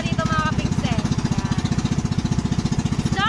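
A small engine running steadily with a fast, even chugging rhythm.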